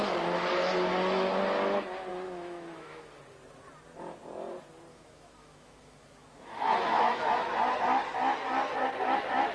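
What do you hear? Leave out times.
Fiat Uno race car engine revving hard through a cone slalom, its pitch rising and falling again and again with gear changes and turns.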